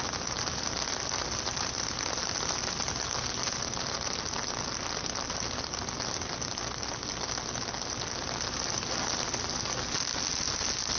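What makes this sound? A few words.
rain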